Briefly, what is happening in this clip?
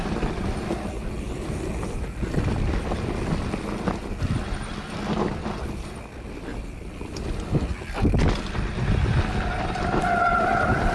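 Mountain bike descending a wet dirt trail, heard from a rider-mounted camera: wind rushing over the microphone, tyres rumbling over dirt and roots, and the bike rattling and knocking over bumps.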